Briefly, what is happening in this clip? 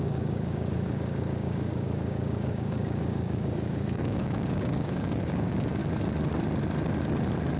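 Hastings diesel-electric multiple unit running at speed, heard from an open carriage window: a steady low drone from its English Electric diesel engine mixed with rushing air.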